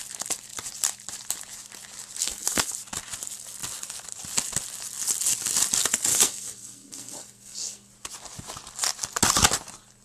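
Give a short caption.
Foil trading-card pack wrappers crinkling and crumpling in several loud bursts, mixed with short clicks of packs and cards being set down on a table.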